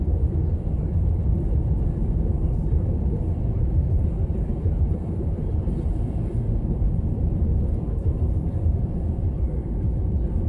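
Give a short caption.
Steady low rumble of a Toyota Corolla's engine and tyres heard from inside the cabin while driving on a snow-covered road.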